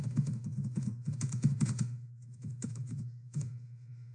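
Computer keyboard typing: quick, dense keystrokes for about two seconds, then fewer, more scattered keystrokes, over a steady low hum.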